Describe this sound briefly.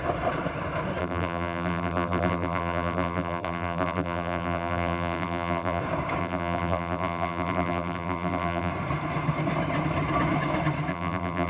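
Narrow-gauge steam locomotive hauling a train of coaches, running steadily with no break.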